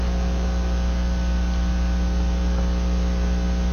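Steady low electrical mains hum.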